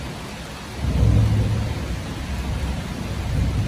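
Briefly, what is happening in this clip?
Heavy rain hissing steadily.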